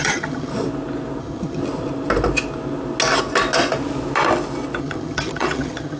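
Utensils and a glass pot lid clinking and knocking against cookware as food is spooned from a crock pot: a scattering of separate sharp clinks, several of them close together in the middle.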